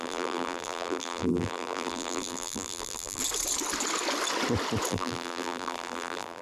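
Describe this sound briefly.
Fast river current rushing steadily past a concrete bank, with a hooked bass splashing and thrashing at the surface in bursts.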